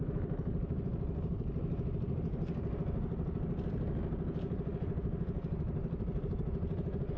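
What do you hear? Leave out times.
Gasoline engine of a motorized outrigger fishing boat (bangka) running steadily under way, with a fast, even pulsing beat.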